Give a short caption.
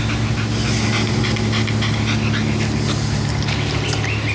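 Staffordshire bull terrier panting fast with its tongue out, catching its breath after agility work on a hot day. A steady low hum runs underneath.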